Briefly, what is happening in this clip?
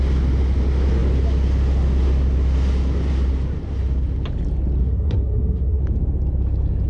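Fishing boat's engine running under way, with rushing wash and wind.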